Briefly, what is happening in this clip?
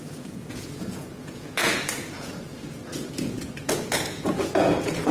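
Bare feet slapping on a tiled floor, with a few sharp knocks.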